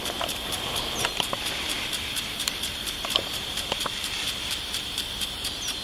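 Outdoor ambience of a steady, high insect drone with faint, rapid, evenly spaced chirps about four or five times a second. A sharp knock of camera handling right at the start, then a few light clicks.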